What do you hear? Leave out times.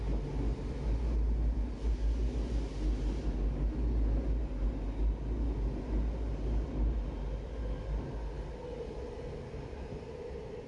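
Tokyo Metro 05 series subway train with permanent-magnet synchronous traction motors running in a tunnel.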